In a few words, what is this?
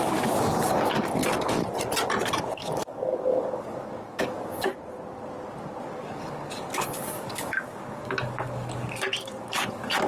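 intake tubing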